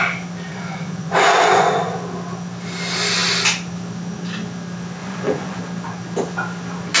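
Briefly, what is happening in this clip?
A man breathes hard under a loaded barbell through a set of seated good mornings.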